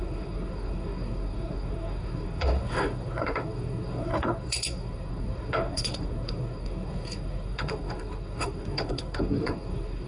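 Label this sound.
hand tools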